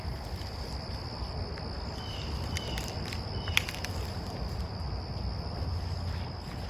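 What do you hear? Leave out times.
Steady high-pitched insect chorus, one unbroken drone, over a low rumble.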